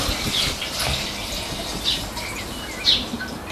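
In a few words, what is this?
liquid pouring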